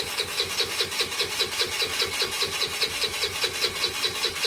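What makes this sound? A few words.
starter motor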